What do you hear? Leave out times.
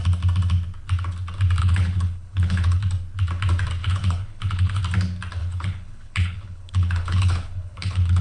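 Typing on a computer keyboard: fast runs of keystrokes in bursts, broken by brief pauses.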